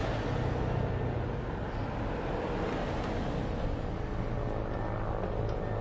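Cars driving slowly past at close range, an SUV and then a saloon, their engines and tyres making a steady rumble.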